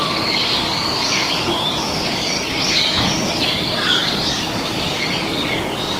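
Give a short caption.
Many small birds chirping and twittering all around, with a steady faint hum underneath.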